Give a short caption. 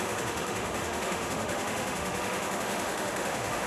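Boat engine running steadily under way, loud and close, with a rapid even pulse.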